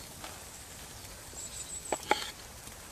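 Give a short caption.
A Mora Companion knife slicing cherry tomatoes on a small wooden cutting board.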